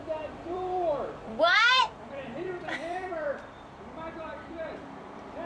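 Muffled voices talking through a closed glass door, the words unclear, with one louder, higher-pitched call about two seconds in.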